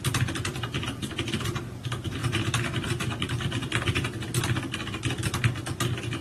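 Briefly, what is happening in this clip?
Mechanical keyboard with stock Cherry Brown switches, ABS double-shot keycaps and a metal switch plate in a plastic case, typed on fast and without pause: a dense, even run of key clacks.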